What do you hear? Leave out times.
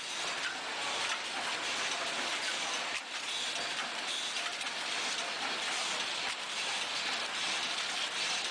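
Automatic blister packing and cartoning line running, a steady dense clatter of machinery with many small clicks.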